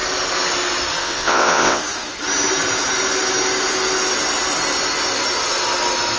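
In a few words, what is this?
power tool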